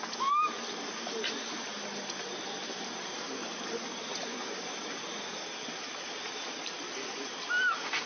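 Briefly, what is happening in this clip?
Short arched animal calls.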